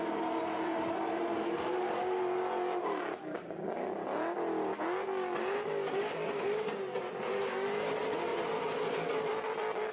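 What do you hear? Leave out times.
Car engine revved hard and held at high revs, its pitch swooping up and down, with the tires squealing as the car spins donuts in its own tire smoke.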